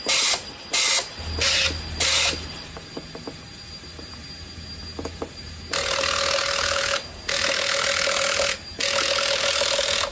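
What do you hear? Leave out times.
Decapped fuel injectors on a pressurised fuel rail fired by a pulse tester. First come about seven short spray bursts.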